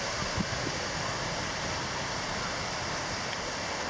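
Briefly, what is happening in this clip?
Ocean surf breaking and washing up a sandy beach, a steady rushing wash.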